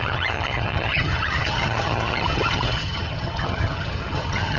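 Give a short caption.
Mallard ducks calling: a chatter of many short, overlapping calls.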